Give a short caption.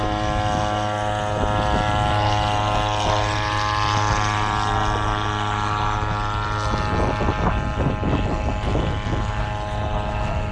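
A boat motor running at a constant speed: a steady low hum with many overtones, over a hiss of wind and water.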